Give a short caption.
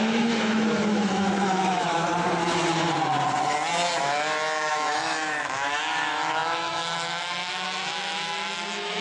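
Several minimoto racing bikes' small two-stroke engines buzzing at high revs as a pack goes round the track.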